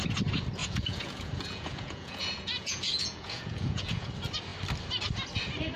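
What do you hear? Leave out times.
A colony of zebra finches calling: many short chirps and calls overlapping throughout, with a low rumbling noise underneath.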